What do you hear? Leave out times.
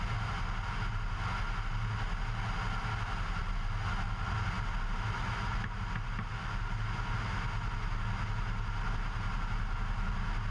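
Luscombe light aircraft's engine and propeller running steadily on approach, with a deep rumble underneath.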